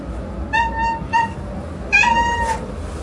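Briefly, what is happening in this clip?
A domestic cat meows repeatedly.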